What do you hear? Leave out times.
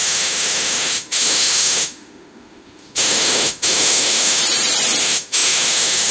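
Compressed-air gun hissing in long bursts, broken by many short trigger releases.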